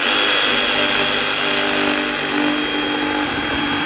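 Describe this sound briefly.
Flex 24V cordless reciprocating saw cutting into a wooden post.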